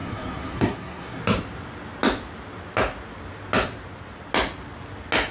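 Sharp knocks, about eight of them, evenly spaced about three-quarters of a second apart and each ringing briefly, as caked dirt is chipped off a golf cart's front steering spindle.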